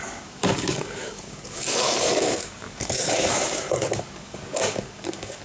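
Clear plastic tub being handled on a table: a couple of knocks about half a second in, two longer scraping rustles in the middle, then sharp clicks near the end.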